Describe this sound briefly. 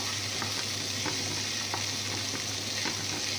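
Green chillies and garlic cloves sizzling in hot mustard oil in a frying pan: a steady, loud hiss, with light scrapes and ticks as a wooden spatula stirs them. A steady low hum runs underneath.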